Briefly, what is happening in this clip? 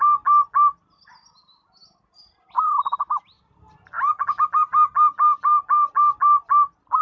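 Zebra dove (perkutut) cooing.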